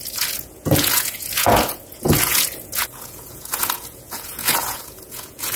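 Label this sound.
cling film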